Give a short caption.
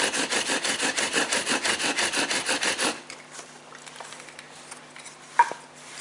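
Bow drill with a twisted bast cord spinning a wooden spindle in a wooden hearth board.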